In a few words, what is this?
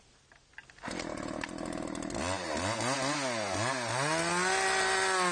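chainsaw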